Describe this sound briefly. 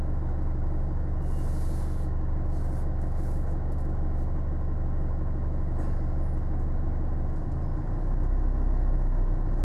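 Bus heard from inside the passenger saloon: a steady low drone of the engine and drivetrain while under way.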